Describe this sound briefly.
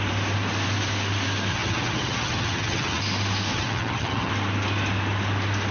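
Steady hiss with a constant low hum underneath.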